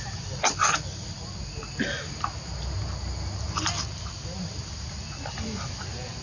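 Macaque biting and tearing a paper milk carton: a few sharp crackles, two close together about a second in and another near four seconds, over a steady high hum of insects.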